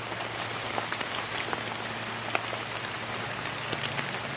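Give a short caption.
Steady rainforest background hiss with many scattered small ticks and patters, over a faint low steady hum.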